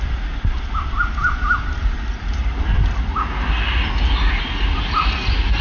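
Birds calling with short chirps: four quick notes about half a second in, then single chirps and higher twittering in the second half, over a low steady rumble.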